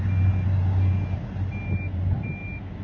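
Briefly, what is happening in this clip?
A jet airliner's engines rumble steadily in a steep climb.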